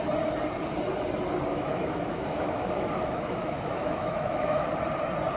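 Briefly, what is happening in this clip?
Bombardier Movia C951 metro train running between stations, heard inside the passenger car: a steady rumble of wheels and running gear.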